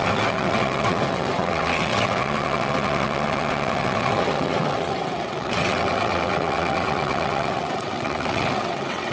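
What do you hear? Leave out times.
Sonalika DI 745 III tractor's three-cylinder diesel engine running steadily at working revs while its hydraulics raise the loaded tipping trolley.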